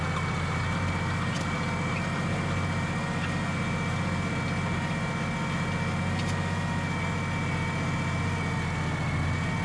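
Tractor engine running steadily under load while pulling a reversible plough through the soil, with a thin steady high whine over it.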